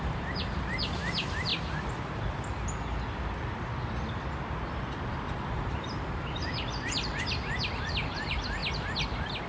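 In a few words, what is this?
duck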